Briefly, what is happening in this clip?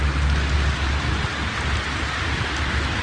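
Heavy rain falling steadily on a wet street, with cars driving through the water on the road.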